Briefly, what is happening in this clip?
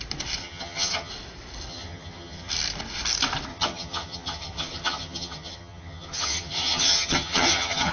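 Trials bike being hopped and pedalled onto sandstone blocks: irregular knocks and clacks of tyres, rims and frame landing on the rock, mixed with the clicking of the rear freewheel ratchet.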